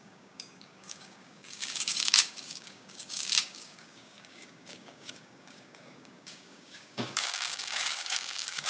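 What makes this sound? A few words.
plastic glove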